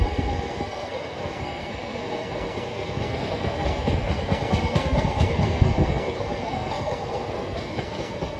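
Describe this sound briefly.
A long freight train of empty open box wagons rolling past, its wheels clicking and rumbling over the track.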